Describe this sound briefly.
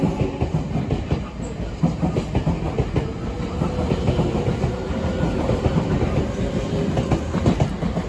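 Semboku Rapid Railway 5000 series electric train pulling away from the platform. Its traction motors whine, rising slowly in pitch as it speeds up, while the wheels clack over rail joints; the sound fades as the train draws away.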